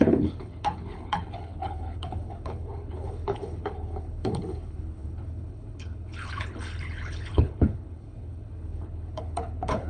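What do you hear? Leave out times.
A long metal spoon stirring lye solution in a glass measuring cup, clinking against the glass again and again, with a couple of duller knocks.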